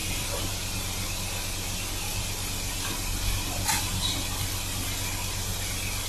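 Steady low hum of kitchen machinery over a faint even hiss from a wok of food frying on a gas burner, with a single sharp click about three and a half seconds in.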